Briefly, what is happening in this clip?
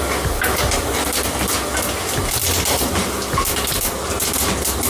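Cumin and fenugreek seeds crackling in hot desi ghee in a kadhai, the tempering (tadka) stage, with many irregular sharp pops.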